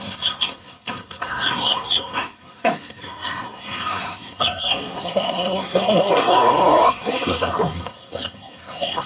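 Domestic chickens clucking on and off, with a longer drawn-out call about five and a half seconds in and a few short high chirps mixed in.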